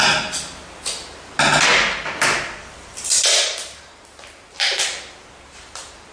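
Adhesive tape being pulled off a roll in a series of short, sudden rasps with quiet gaps between them.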